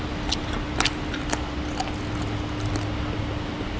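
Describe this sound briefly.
A person chewing grilled pork at a mukbang meal, with faint scattered small clicks, over a steady low hum.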